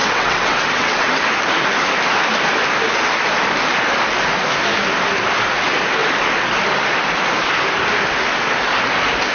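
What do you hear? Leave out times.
Audience applauding steadily.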